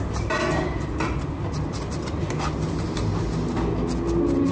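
Kitchen knife chopping greens on a plastic cutting board: irregular taps of the blade striking the board, several times a second.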